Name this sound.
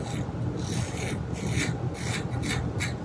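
razor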